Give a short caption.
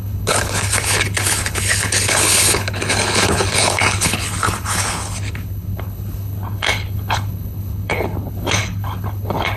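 Tissue paper and packaging rustling and crinkling in dense bursts as a wooden peg toy is unwrapped and lifted from its box.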